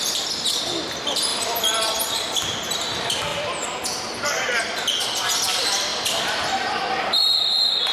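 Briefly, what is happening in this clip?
A basketball dribbled and bouncing on a hardwood gym floor during live play, with indistinct players' voices echoing in the large hall.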